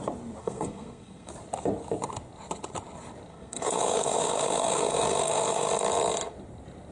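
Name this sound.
toy washing machine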